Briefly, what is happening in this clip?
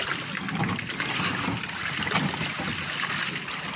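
Water churning and splashing steadily, stirred by the plastic side paddle wheels of children's small paddle boats.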